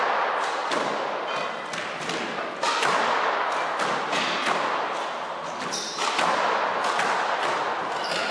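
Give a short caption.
Squash rally.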